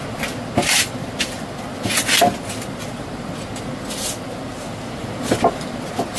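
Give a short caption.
Irregular short knocks and scrapes, some in quick clusters.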